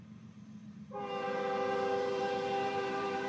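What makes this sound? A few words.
train horn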